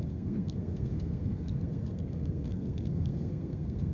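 Steady low rumble of airliner cabin noise during the approach to landing, engine and airflow noise heard from a window seat. There is a faint steady hum and a few light, scattered ticks.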